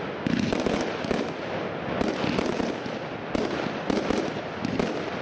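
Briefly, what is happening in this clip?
Fireworks firing in rapid succession: a dense, continuous run of bangs and crackling.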